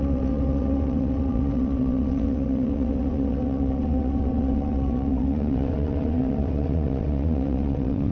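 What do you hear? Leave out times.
Volvo B7RLE bus with ZF automatic gearbox heard from inside the cabin while driving: a steady drivetrain whine over the engine and road rumble.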